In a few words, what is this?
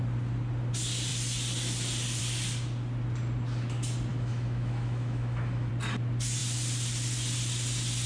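spray gun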